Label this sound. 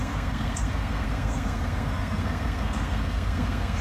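locomotive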